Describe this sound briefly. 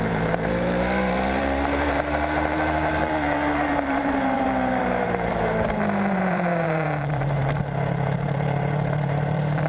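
Kawasaki Ninja 650's parallel-twin engine at track speed, its pitch falling off and climbing again several times as the rider rolls off and back onto the throttle through corners, with constant wind rush on the tail-mounted camera.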